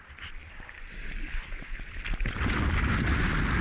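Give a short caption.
Seawater splashing and sloshing against a surfboard as a surfer paddles through choppy surf, in irregular splashes, with wind rumbling on the action camera's microphone.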